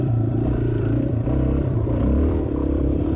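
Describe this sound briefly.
2019 Yamaha XT250's air-cooled single-cylinder four-stroke engine running under load, its pitch rising and falling several times as the throttle opens and closes.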